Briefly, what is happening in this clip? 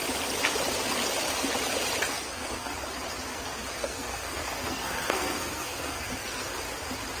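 Shallow creek water running steadily over rocks.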